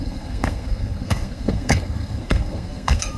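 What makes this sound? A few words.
impacts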